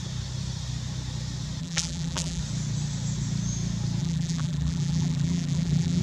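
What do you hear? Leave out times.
Steady low hum of a running engine that grows slowly louder.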